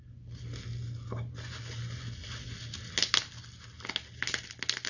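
Packaging crinkling and rustling as products are handled and lifted out of a box, with a run of sharp clicks and taps in the second half.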